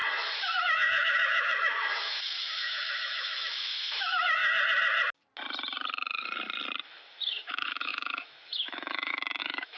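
A horse whinnying, several calls that fall in pitch. This cuts off suddenly about five seconds in to lionesses calling: a series of four short, pulsing roars with brief pauses between them.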